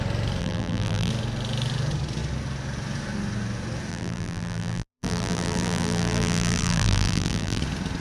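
A homemade mini bike's 200cc single-cylinder engine running as the bike is ridden, its engine speed rising and falling a little. All sound cuts out for an instant about halfway through.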